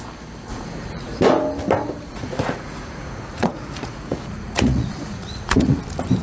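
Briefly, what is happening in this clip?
Raw bone-in steaks being dropped and stacked into stainless steel hotel pans: about ten irregular heavy slaps and knocks.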